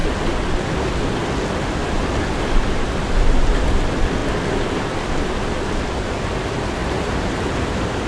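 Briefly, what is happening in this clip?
Medium-intensity rain falling steadily, an even hiss of many drops.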